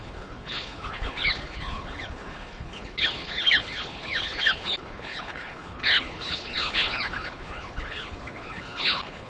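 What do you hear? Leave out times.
Birds chirping and calling: many short, high calls in quick overlapping runs, busier in some stretches than others.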